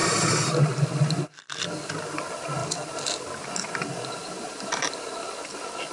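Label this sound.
scuba regulator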